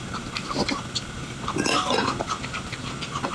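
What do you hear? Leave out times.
Chewing and wet mouth clicks of someone eating salad and whole-grain toast, with occasional clinks of a metal fork against the plate. The sounds come as irregular short clicks and crackles.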